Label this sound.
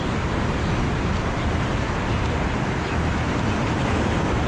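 outdoor ambience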